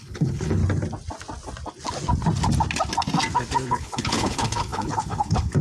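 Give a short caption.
Kuroiler chickens clucking.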